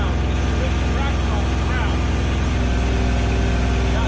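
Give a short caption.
Kubota compact tractor's diesel engine running steadily while its BH77 backhoe is worked, the main boom cylinder failing to pull and not lifting the tractor off the ground.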